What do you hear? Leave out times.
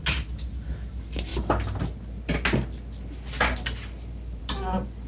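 Irregular faint clicks and taps, about a dozen scattered through, over a low steady hum, from handling the instrument cluster board and bench gear while it is powered up.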